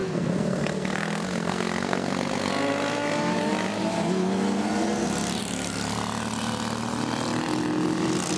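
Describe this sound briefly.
Several racing ride-on lawn mower engines revving and passing, their pitch rising and falling again and again as they accelerate and slow through the turns.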